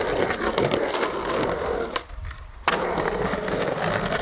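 Skateboard wheels rolling loud and steady over a concrete skatepark, then dropping out for about half a second before coming back with a sharp landing smack and rolling on.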